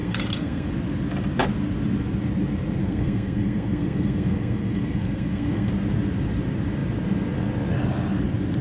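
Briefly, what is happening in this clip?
A steady low mechanical rumble, with a few light, sharp metal clicks scattered through it as a screwdriver pries a stuck metal water-pump gasket off the engine.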